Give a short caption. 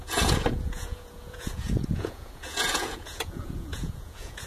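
A long-handled shovel scraping into loose dry soil and stones and throwing it aside, with about four main strokes, each a short gritty scrape.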